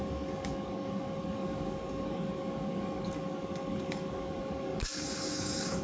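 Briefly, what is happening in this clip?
Steady hum of a MIG-MAG inverter welding machine standing ready.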